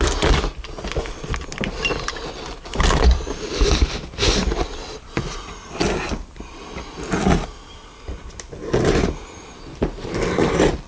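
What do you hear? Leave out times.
Packing on a large cardboard shipping box being cut and pulled off by hand: irregular scrapes, rustles and knocks against the cardboard.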